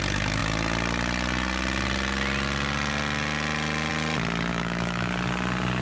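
Tractor engine running steadily, its pitch rising slightly, with an abrupt change in the engine sound a little past halfway.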